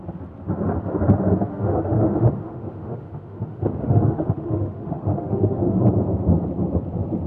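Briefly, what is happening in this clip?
A long peal of thunder.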